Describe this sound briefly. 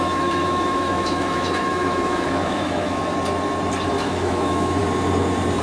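ZC40/210 combination corn grinder and rice mill running loud and steady while grinding dried corn kernels fed from its hopper.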